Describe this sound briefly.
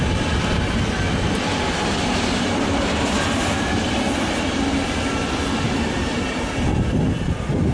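A passenger train's coaches rolling past on the tracks, wheels running over the rails with a clattering rumble.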